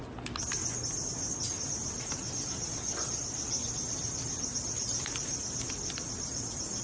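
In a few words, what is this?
paper bag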